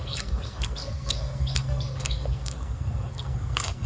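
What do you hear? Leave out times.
Close-up chewing of crisp raw vegetables, including yardlong bean and fresh leaves: a steady run of crunches and mouth clicks. Birds chirp in the background.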